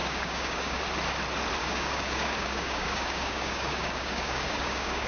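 Small mountain stream rushing over rocks in a short cascade: a steady, even rush of water with a low rumble underneath.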